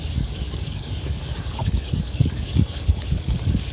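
Wind buffeting the microphone: a low rumble with irregular soft thumps that come more often in the second half, over water lapping at the pier.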